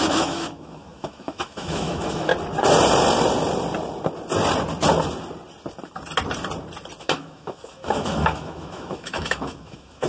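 Cordless drill driving a self-tapping screw through a 1.6 mm steel sheet into the box section behind it, with one grinding burst of about a second and a half from about two and a half seconds in. Shorter grating bursts and sharp knocks come from the big sheet being handled and pressed into place.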